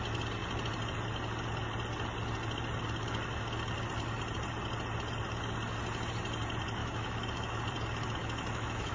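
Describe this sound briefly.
A large engine idling steadily.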